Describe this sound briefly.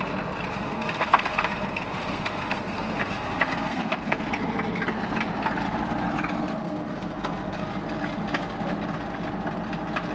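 A tractor's engine runs at steady speed.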